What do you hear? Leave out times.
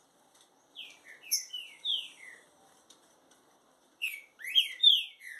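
A young green-winged saltator (trinca-ferro), about a month old, singing.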